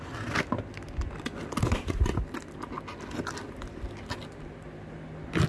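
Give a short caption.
Taped cardboard parcel being torn open by hand: scattered tearing, crinkling and sharp cracks of cardboard and packing tape.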